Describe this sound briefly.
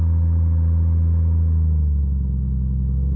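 Jeep Cherokee XJ rock crawler's engine running at low revs as it crawls up a steep sandy ledge.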